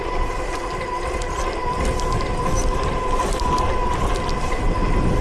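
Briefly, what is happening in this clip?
An electric bike's motor whining steadily while the bike is ridden.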